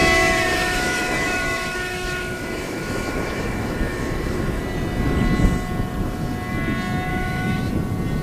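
Twin brushless electric motors of a HEE WING T-1 Ranger RC flying wing whining at a steady, held pitch in flight.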